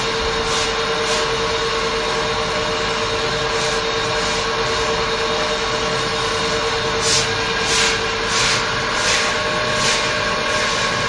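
Stiff broom swishing over a wet concrete floor in regular strokes, about three every two seconds, over a steady hiss of water running from a hose and a faint steady hum. The strokes turn louder about halfway through.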